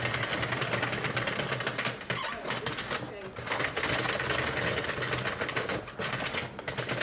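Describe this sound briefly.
Sentro knitting machine being hand-cranked: its plastic needles clatter rapidly as the ring turns.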